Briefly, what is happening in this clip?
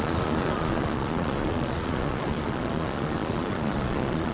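Radio-controlled model airplane in flight, heard from its onboard camera: loud, steady wind and airflow rushing over the microphone.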